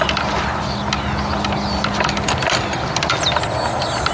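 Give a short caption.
A wooden ranch gate with a metal bolt latch rattling, clinking and knocking as people climb over it. The knocks come scattered.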